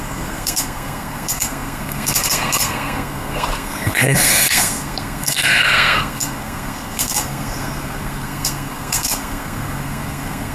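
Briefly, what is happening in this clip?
Computer keyboard keys and mouse buttons clicking now and then, faint over a low steady hum.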